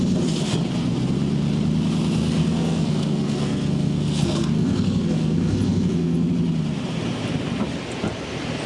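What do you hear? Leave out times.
Pickup truck engine revving under load while pulling a truck stuck in river mud.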